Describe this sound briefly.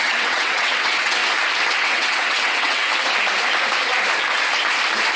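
Audience applauding steadily, a dense sound of many hands clapping.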